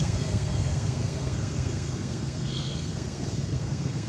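Steady low rumble of road traffic in the background, with a brief faint high chirp about midway.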